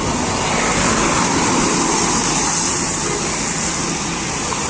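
Road traffic passing close by on a damp road: the tyre and engine noise of a minivan, then a truck and a car, swelling about a second in and holding steady.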